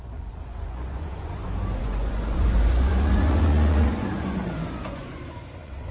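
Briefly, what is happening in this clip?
Route bus passing close by and pulling away.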